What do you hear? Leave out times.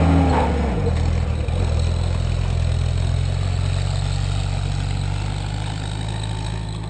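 Homemade garden tractor's engine running.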